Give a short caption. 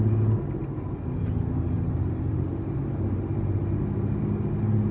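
International 9300 truck's diesel engine running under way.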